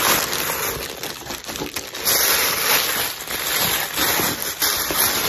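Plastic poly mailer and tissue paper crinkling and rustling as a tissue-wrapped purse is pulled out and handled, with a couple of sharper, louder crackles about two seconds in and near the end.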